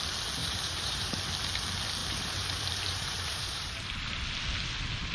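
Food sizzling steadily in a hot pan.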